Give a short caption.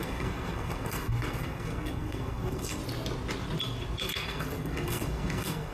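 Close-up eating sounds: a person chewing a sticky mouthful, with a handful of sharp clicks of chopsticks against a ceramic bowl and dish.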